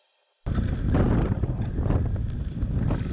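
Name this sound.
wind noise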